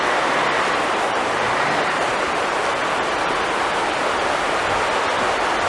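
Steady rushing of a stream tumbling over rocks.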